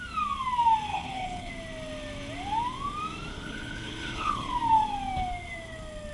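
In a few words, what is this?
siren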